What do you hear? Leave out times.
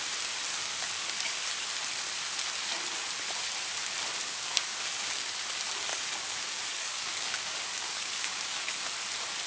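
Steady rain falling on a garden pond, an even hiss of drops hitting the water with now and then a single close drop standing out sharply.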